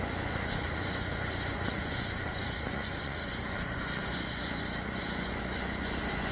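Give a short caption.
Apollo RX250 supermoto's engine running steadily at road cruising speed, heard from a helmet-mounted camera, with a constant rush of riding noise.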